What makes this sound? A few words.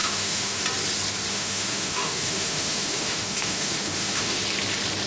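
frying food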